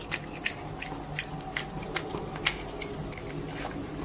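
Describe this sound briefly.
A cat biting and chewing food close up.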